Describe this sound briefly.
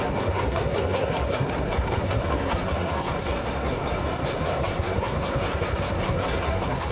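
Single-cylinder hot-bulb two-stroke semi-diesel tractor engine running steadily, its exhaust beats coming fast and even.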